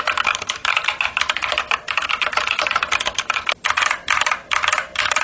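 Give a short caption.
Typing on a Ractous RTK61P 60% mechanical keyboard with Gateron Optical Red linear switches and pudding keycaps: a fast, steady patter of keystroke clicks with a fairly hollow sound.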